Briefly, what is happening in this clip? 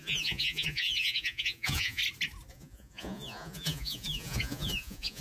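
Young chickens peeping: a busy chorus of short, high, falling peeps.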